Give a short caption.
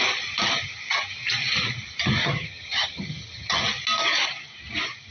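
Chicken livers and sliced peppers sizzling in an aluminium pan as a metal spoon stirs them, repeatedly scraping and knocking against the pan.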